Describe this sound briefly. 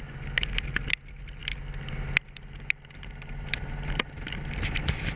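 A Yamaha Royal Star's V4 engine running at road speed, heard from the rider's seat along with wind rush and scattered sharp clicks.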